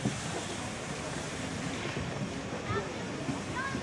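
Steady wind noise on the microphone, with faint voices talking in the background.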